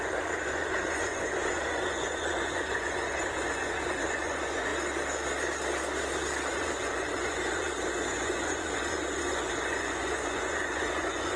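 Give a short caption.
Truck-mounted borewell drilling rig running steadily under load as it drills, with water and rock cuttings blowing up out of the bore around the drill pipe in a continuous loud rushing noise over the low hum of the rig's engine.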